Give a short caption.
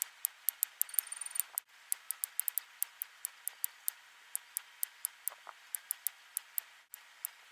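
Small dolphin-shaped nail clipper snipping nails.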